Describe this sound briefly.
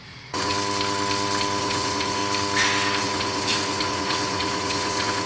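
Goat milking machine running: a steady hum from its vacuum pump as the teat cups draw milk.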